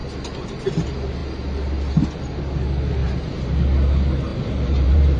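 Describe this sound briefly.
Eicher bus running, heard from inside the passenger cabin: a steady low rumble that swells and eases.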